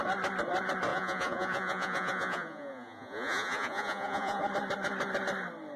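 A car engine revved hard and held at high revs, with a fast pulsing note. The revs drop and climb back again twice, about two and a half seconds in and near the end.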